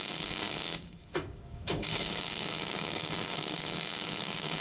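Gas-shielded MIG welder arc crackling on steel: a burst of about a second, a second-long break, then a longer steady run of crackle.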